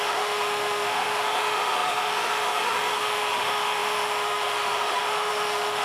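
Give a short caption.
ShapeOko CNC mill's router spindle running at a constant speed while the bit cuts MDF, together with a vacuum drawing sawdust through the dust shoe. A steady whine that holds one pitch.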